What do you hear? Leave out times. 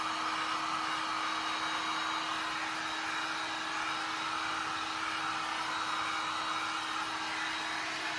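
Electric heat gun blowing hot air over wet poured resin: a steady rushing of air with a constant motor hum.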